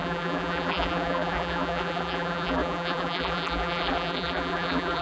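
Steady engine and road noise inside the cabin of a moving bus, with scattered light clicks and rattles and one sharper click about three seconds in.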